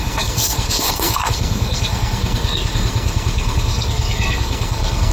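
MTZ-50 tractor's four-cylinder diesel engine idling, a faint, steady low pulsing throb, with a few sharp clicks about half a second in.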